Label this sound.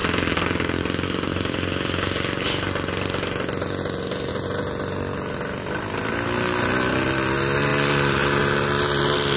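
model airplane engine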